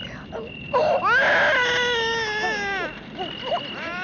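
A person crying: one long wailing cry starts about a second in, rising and then slowly falling for about two seconds, with short sobbing cries before and after it. A thin, high, steady note breaks in and out behind it.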